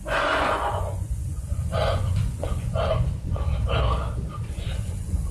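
A man breathing hard from exertion during calisthenics: a series of short, forceful breaths, about one every half second to a second, the first the loudest.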